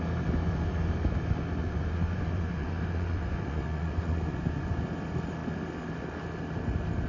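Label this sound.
ATV engine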